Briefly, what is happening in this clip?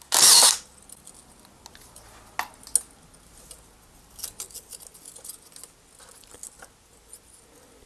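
Small metal tools and parts clinking and rattling while a Torx bolt is undone on a motorcycle fork leg.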